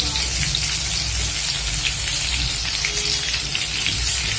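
Besan-battered paneer pakoras deep-frying in hot oil in a kadhai: a steady sizzle with small scattered crackles. The sound cuts out briefly near the end.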